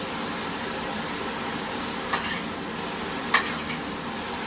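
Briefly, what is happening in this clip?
A spatula stirs and scrapes food in a nonstick wok over a gas flame.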